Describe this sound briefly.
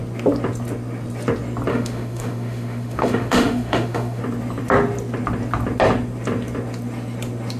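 Wooden spatula stirring thick cream sauce in a non-stick pan, with irregular scrapes and knocks against the pan. A steady low hum runs underneath.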